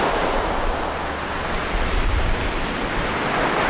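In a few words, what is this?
ocean surf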